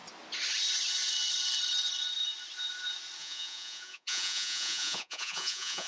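Cordless drill running steadily as it bores a pilot hole through an aluminum boat hull. It stops briefly about three and a half seconds in, then runs twice more in short spurts.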